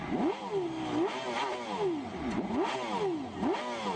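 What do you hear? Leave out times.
High-revving car engine revving hard.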